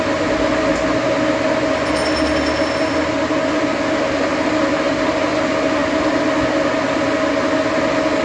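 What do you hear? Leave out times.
Engine lathe running with a steady two-tone hum as a grooving tool cuts ring grooves into a spinning metal hose barb.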